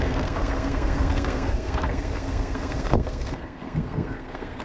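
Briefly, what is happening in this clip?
Mountain bike riding down a technical dirt descent: tyres rolling and crunching over loose stones, the bike rattling, and wind rumbling on the microphone.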